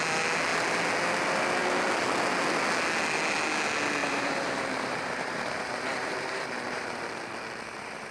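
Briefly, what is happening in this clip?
Formula Ford racing car's engine, heard from the cockpit as the car laps.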